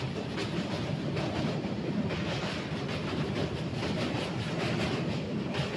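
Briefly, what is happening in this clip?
Passenger train running across a steel truss bridge, heard from the coach's open doorway: a loud, steady rumble of wheels on rails with repeated clickety-clack clicks over the rail joints.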